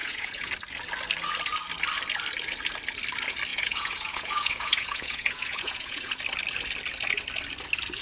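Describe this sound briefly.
Water pouring and splashing steadily into a small garden pond, an unbroken hiss of falling water.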